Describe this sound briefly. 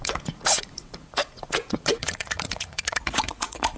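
Handling noise from a handheld recording device held right at the face.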